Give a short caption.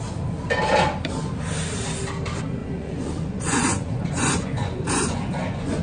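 Thick ramen noodles being slurped.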